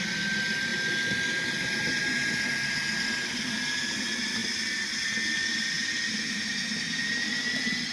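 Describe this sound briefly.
Model shunting locomotive running along the layout track: a thin whine from its drive, rising slowly and steadily in pitch, over a low running rumble and hiss.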